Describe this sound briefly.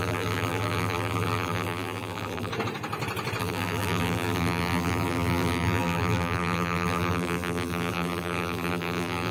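Farmtrac tractor's diesel engine running under way, exhausting through a tall chrome stack on the bonnet.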